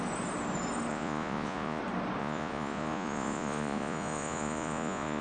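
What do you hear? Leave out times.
Shinkansen trains at a station platform: a 700 series Rail Star rolling slowly in and coming to a stop beside a standing N700 series train, with a steady low hum and rushing noise.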